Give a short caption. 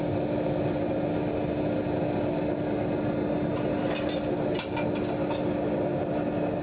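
Hydraulic press power unit running steadily: a continuous machine hum with one strong steady tone.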